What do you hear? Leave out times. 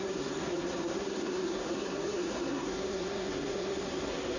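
Deckel FP50CC CNC milling machine face milling a steel plate with a 63 mm Mitsubishi face mill at 1100 rpm: a steady hum of several tones over a hiss. The tones shift a few times as the cutter changes its path.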